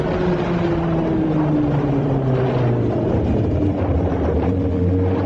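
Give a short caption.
Suzuki GSX-R1000 superbike's inline-four engine revving hard.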